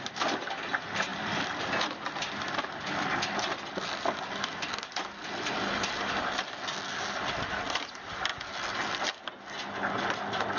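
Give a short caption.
Bamboo pole cracking and splintering as a belt-driven bamboo splitting machine forces it through its splitting blades, a dense crackle full of sharp snaps, over a steady low hum from the machine's drive.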